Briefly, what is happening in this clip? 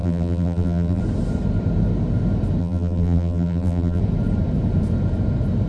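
Steady low rumble of a car driving slowly, engine and tyre noise heard from inside the cabin.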